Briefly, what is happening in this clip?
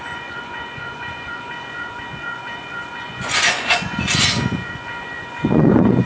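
Freight cars rolling slowly along the track during switching, with a steady high-pitched ringing tone held throughout.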